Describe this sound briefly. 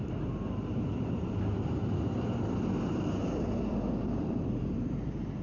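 Blue Pullman passenger train rolling along the platform, its wheels clicking over rail joints with faint wheel squeal.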